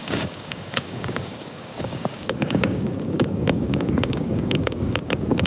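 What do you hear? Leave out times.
Wood fire burning inside hollowed upright logs, crackling with many sharp pops.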